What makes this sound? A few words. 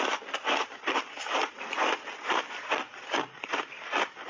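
ice chewing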